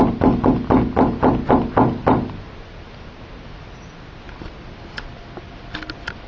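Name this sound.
knocking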